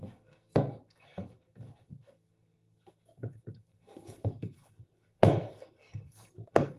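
Bread dough being kneaded and pressed by hand in a plastic bowl: irregular dull thumps and handling noises, with the two loudest thumps a little after halfway and about a second later.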